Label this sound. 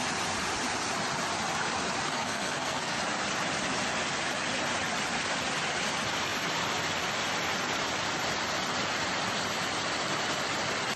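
waterfall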